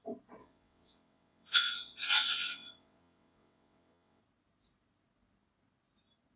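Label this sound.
spoon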